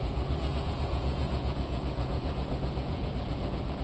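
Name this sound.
excavator engine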